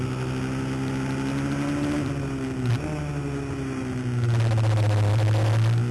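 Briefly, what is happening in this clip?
Mini supermoto race bike's engine heard onboard at racing speed, its note repeatedly climbing under throttle and falling away when the rider brakes and shifts down for corners. Wind rushes steadily over the microphone.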